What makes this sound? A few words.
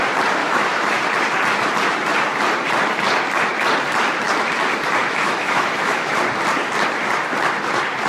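applause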